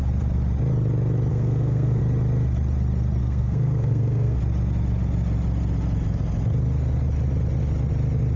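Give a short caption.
Yamaha MT-07 (FZ-07) 689 cc parallel-twin engine and exhaust running under way in city riding.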